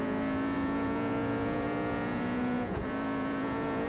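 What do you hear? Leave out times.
Rally car's engine at high revs on a special stage, heard from inside the car.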